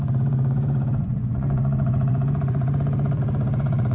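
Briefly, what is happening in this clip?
Small motorboat's engine running steadily while the boat is under way, a loud, even low drone.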